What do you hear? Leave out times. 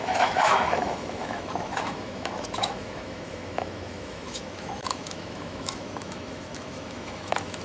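Sugar glider clambering on a wire cage.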